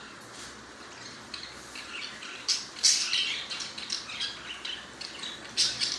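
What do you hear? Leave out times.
Parakeet chicks calling in short, scattered chirps and squawks.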